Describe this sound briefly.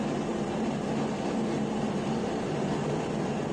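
A steady mechanical hum over an even wash of noise, unchanging throughout, with no distinct knocks or clicks.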